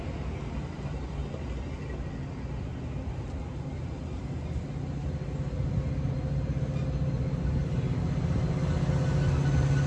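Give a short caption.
A Metra commuter train of bilevel coaches rolling past.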